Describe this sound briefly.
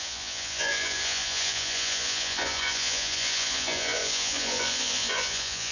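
Diced onion and bell pepper sizzling as they sauté in a cast-iron skillet.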